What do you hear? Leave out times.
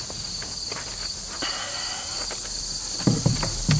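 Steady shrill chorus of insects in woodland.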